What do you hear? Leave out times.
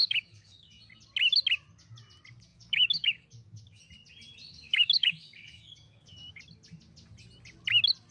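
Prenjak (prinia) singing.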